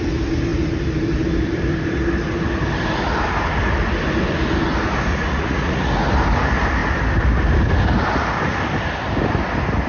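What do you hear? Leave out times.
Jet engines of a Boeing 787 Dreamliner running at taxi power, a steady rumble with a faint hum. Cars swish past on the road several times.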